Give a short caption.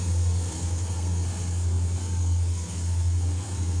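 Double-stack intermodal container train rolling through a grade crossing: a steady, loud low rumble of the cars' wheels on the rails.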